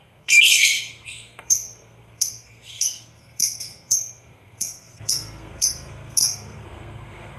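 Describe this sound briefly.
Masked lovebird giving short, sharp chirps that come closer together.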